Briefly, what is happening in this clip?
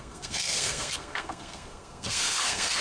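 A plastic pattern-making ruler sliding and scraping across a sheet of drafting paper in three short strokes as it is repositioned.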